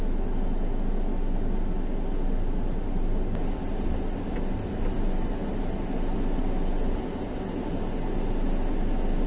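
Steady engine and road noise heard from inside the cabin of a Hyundai i20 automatic hatchback as it drives off, heaviest in a deep low rumble, easing slightly about seven seconds in.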